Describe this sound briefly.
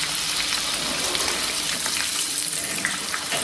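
Spice-and-cornflour-coated banana flower florets sizzling loudly in hot oil in a nonstick kadai, loudest as they first go in and easing slightly over time.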